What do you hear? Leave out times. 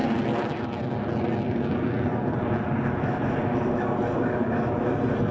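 Single-engine F-16 fighter jet flying overhead in a display manoeuvre: loud, continuous jet engine noise whose tone sweeps slowly up and down as the jet moves across the sky.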